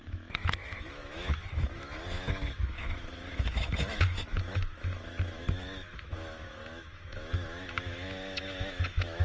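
Dirt bike engine revving hard as the bike pulls away and accelerates along a dirt track, its pitch climbing and dropping back several times as it shifts up through the gears.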